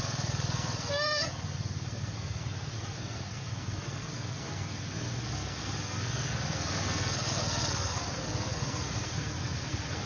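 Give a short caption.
Motor traffic: a steady low engine rumble.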